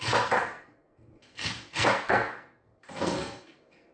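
Kitchen knife chopping celery stalks on a wooden chopping board: several sharp chops in short clusters of two or three, with one last knock a little after three seconds.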